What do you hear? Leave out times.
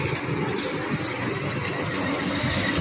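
Street traffic: cars driving past close by, engines running over steady street noise.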